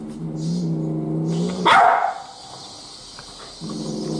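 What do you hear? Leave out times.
Kokoni dog barking sharply, about a dozen barks in clusters of one to three. Long, steady, low growls run between the barks.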